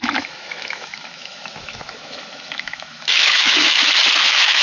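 Whole tilapia and plantain slices (tostones) deep-frying in a skillet of hot oil, sizzling steadily. Faint crackling at first, then a loud, dense sizzle that starts suddenly a little over three seconds in.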